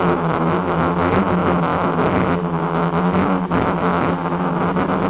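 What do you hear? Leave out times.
Quadcopter's electric motors and propellers running right beside the onboard camera's microphone: a loud, steady hum holding one pitch over a dense rushing whir.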